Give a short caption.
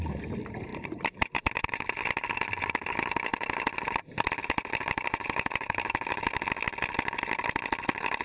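Stanley underwater hydraulic breaker hammering rock, heard underwater.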